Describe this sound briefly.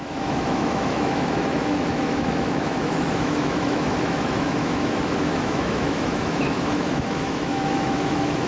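Multi-motor glass edging machine running.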